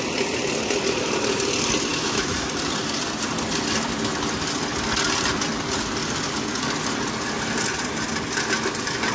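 Green-leaf chopping machine running steadily with an even motor drone while fresh leaves and stems are fed into its hopper and shredded.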